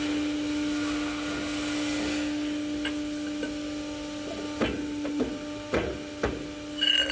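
Steel round bar knocking and scraping against the steel bed and die of a metal-bending setup: several sharp metallic knocks in the second half, the last one ringing briefly. A steady machine hum runs underneath throughout.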